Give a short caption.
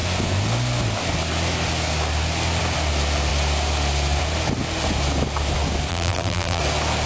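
Ferrari F355's V8 idling with repeated short throttle blips that raise the revs and let them fall back, as the car pulls away at low speed.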